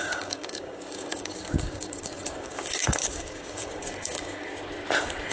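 Scattered light clicks and small metallic clinks of tools and small parts being handled, with a brief flurry of louder clinks a little past halfway.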